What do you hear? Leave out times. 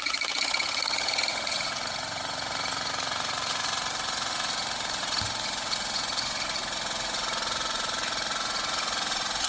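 Mamod TE1A toy steam traction engine's single oscillating cylinder running fast, with a steady rapid chuff and hiss of exhaust steam.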